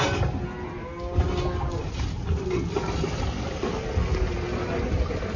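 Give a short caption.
Holstein calf mooing.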